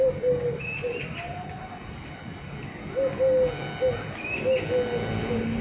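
Eurasian collared dove cooing in three-note phrases, a short note, a long note and a short note, repeated three times. Faint high chirps from another small bird come between the phrases.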